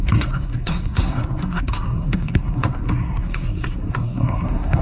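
Irregular small metallic clicks and ticks of fingers threading a screw by hand into the metal junction box cover under a Frigidaire dishwasher.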